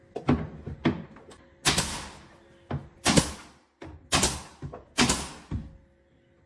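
Nail gun firing a series of sharp shots, fastening a wooden ceiling panel to its battens. The loudest shots come about a second apart, with fainter knocks between them.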